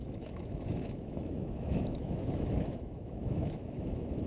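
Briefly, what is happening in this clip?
Downhill mountain bike rattling and its tyres rumbling over dirt and rock at speed, heard from a camera riding along with it, loud and uneven with jolts as it hits bumps.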